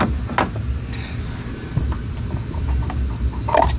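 Handling noise of a paper cartridge oil filter in the hand: a couple of sharp clicks in the first second and a brief louder rustle just before the end, over a steady low rumble.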